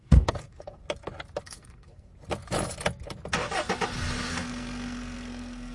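Keys jangling and clicking as a car key goes into the ignition and is turned, then the starter cranks and the car's engine starts and runs steadily, fading out.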